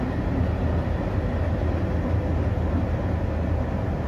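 Steady low rumble from a passenger train at a railway platform, with the general noise of the station.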